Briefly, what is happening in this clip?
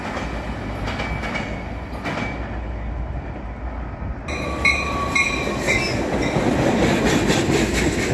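Caltrain passenger train of gallery bilevel cars rolling along the platform, with its EMD F40PH diesel locomotive pushing at the rear: a steady low engine hum under the rumble of wheels on rail.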